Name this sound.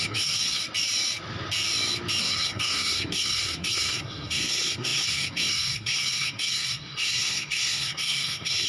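grinding wheel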